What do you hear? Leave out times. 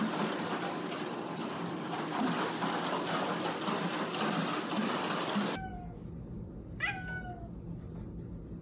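Indoor swimming pool water noise.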